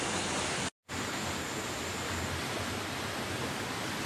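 Fast-flowing river rushing steadily, a loud even wash of water noise. The sound cuts out completely for an instant about a second in.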